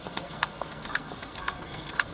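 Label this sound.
ticking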